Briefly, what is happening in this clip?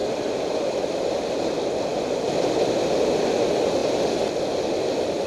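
Steady rushing of river water pouring over a low dam spillway, an even wash of noise with no breaks.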